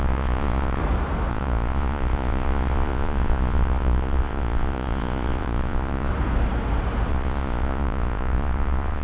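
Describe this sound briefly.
Steady outdoor city ambience: a low rumble with an even hiss above it, without distinct events.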